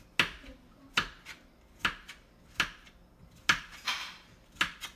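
Kitchen knife slicing peeled zucchini into wedges, each cut ending in a sharp knock of the blade on a thin plastic cutting mat. There are about six cuts, a little under one a second.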